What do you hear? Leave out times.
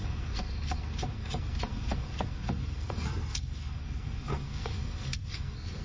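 A steel cleaver chopping cucumber on a thick round wooden chopping block.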